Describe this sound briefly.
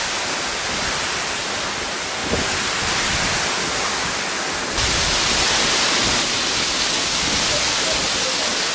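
Waterfall rushing.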